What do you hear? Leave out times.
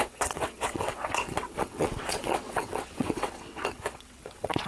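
Close-miked chewing of crunchy panko-breaded fried shrimp: a dense run of crackling crunches that comes in louder stretches between quieter chewing.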